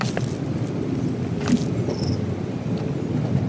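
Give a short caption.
Scattered soft knocks and clicks of craft handling: a cardboard tube and a plastic glue bottle moved and set down on a table, with foam sheet pressed onto the tube, over a faint steady background.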